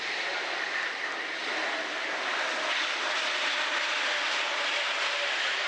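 Airbus A321neo's twin turbofan engines with a steady, loud jet rush during the landing rollout just after touchdown, growing a little louder about two seconds in.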